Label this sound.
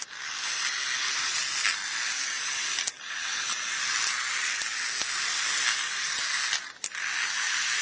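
toy car motor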